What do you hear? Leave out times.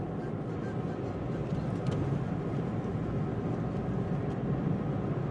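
Steady road and engine noise heard from inside a moving car's cabin: a low, even rumble with faint scattered ticks.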